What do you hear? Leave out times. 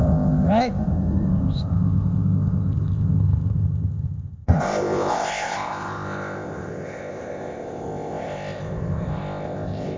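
ATV engines revving through mud and water, the pitch rising and falling with the throttle.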